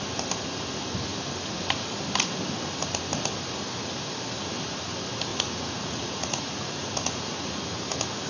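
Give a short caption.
Computer mouse buttons clicking: about twenty short, sharp clicks, mostly in quick pairs, over a steady faint hiss.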